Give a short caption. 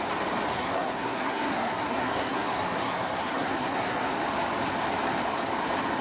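Electric stainless-steel grape destemmer running steadily while grape bunches are tipped into its hopper and stripped from their stems. It makes a loud, even mechanical noise that does not let up.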